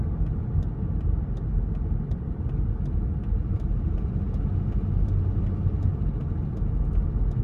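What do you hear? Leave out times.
A car driving: steady engine and road rumble.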